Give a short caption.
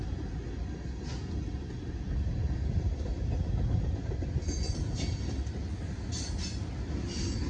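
Freight train cars (covered hoppers, gondolas and tank cars) rolling past close by: a steady heavy rumble of steel wheels on rail.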